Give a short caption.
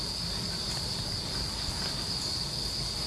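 Insects chirring steadily in one high-pitched band, with a few short clicks and a low rumble from the handheld camera underneath.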